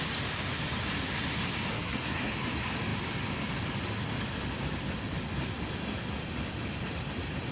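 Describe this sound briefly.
Manifest freight train's cars rolling past: a steady rumble of steel wheels on the rails.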